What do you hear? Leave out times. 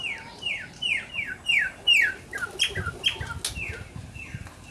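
Campo troupial (sofrê) singing.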